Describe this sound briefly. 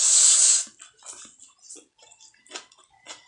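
Close-up eating sounds: chowmein noodles slurped off a fork, with wet chewing and the fork clicking on the plate.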